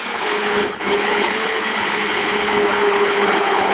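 Immersion (stick) blender running in a saucepan of thick cheese-and-cream sauce: a steady motor whine with the churning of the sauce, dipping for a moment about a second in.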